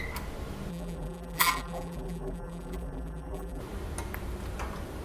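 Sparse light metallic clicks and ticks of hands and a tool working screws on an aluminium cryostat vacuum shield, with one louder ringing clink about one and a half seconds in, over a steady low hum.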